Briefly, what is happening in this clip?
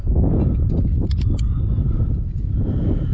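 Steady low rumble of wind on the microphone of a climber's body-mounted camera, with scattered clicks and scrapes of rope, gear and hands on sandstone as the climber moves up the rock.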